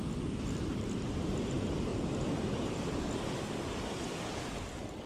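Ocean surf breaking and whitewater washing in around the shallows, a steady rush that eases slightly near the end.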